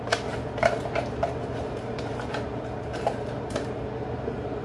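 Light, scattered taps and scrapes of a utensil against a dish as its last contents are emptied into a cooking pot, about seven clicks in all over a steady low hum.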